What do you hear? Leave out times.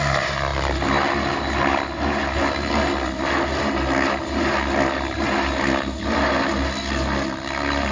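Align T-Rex 700E electric RC helicopter in flight: the rotor and motor sound rises and falls in pitch as it manoeuvres.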